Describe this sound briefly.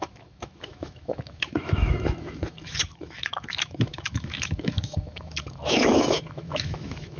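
Close-miked chewing and biting of a person eating rice with curry and fried pork by hand: irregular wet mouth sounds, with a few louder, sharper ones.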